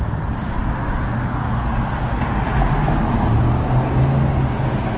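City street traffic: cars driving by with a steady low engine and tyre rumble that swells a little past the middle.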